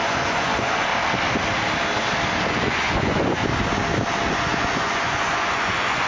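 Maxon GPTLR-25 liftgate's electric hydraulic pump motor running steadily as it raises the steel platform.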